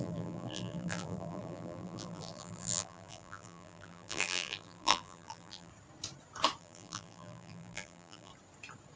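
Close-miked eating with the fingers: rice being worked by hand, then a bite into a piece of cooked chicken. Sharp wet mouth clicks and lip smacks come every second or so, the biggest about four and a half seconds in.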